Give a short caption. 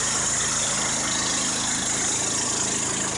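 Wood-Mizer LT-15 bandsaw mill running steadily on its 15 hp Kohler Pro-15 petrol engine while its band blade cuts through a large pine log, with a steady high hiss over the engine note.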